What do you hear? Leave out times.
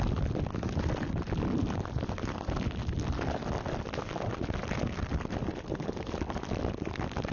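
Plastic wrap stretched over a microphone being rubbed and squeezed by fingers close to the mic: a loud, dense crinkling crackle.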